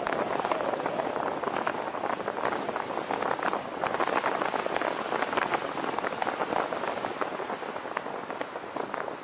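A car driving through city streets, heard from a roof-mounted camera: a steady rush of wind and tyre noise with a rough crackle of wind buffeting the microphone. A faint, thin high whine wavers above it and fades out near the end, as the noise eases off slightly.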